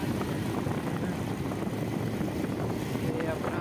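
Bajaj Pulsar 220's single-cylinder engine running steadily while the motorcycle cruises at about 50 km/h, mixed with steady wind rush on the phone microphone.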